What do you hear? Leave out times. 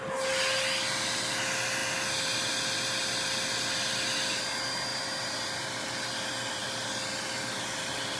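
Dyson DC33 vacuum cleaner running with its hose wand worked over stair carpet: a steady motor whine under a rushing suction noise.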